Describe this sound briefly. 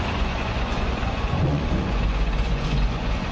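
Diesel engine of a backhoe loader running steadily as it works its arm, mixed with road traffic and passing motorbikes.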